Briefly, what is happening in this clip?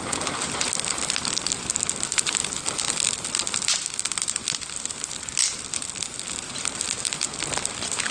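Birch bark and a bundle of green birch twigs burning.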